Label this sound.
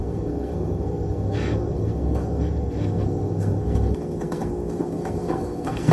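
microwave door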